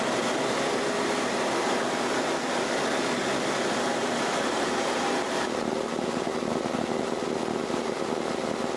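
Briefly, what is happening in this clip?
Steady drone of a light propeller aircraft's piston engine and propeller, heard from inside the cabin in flight.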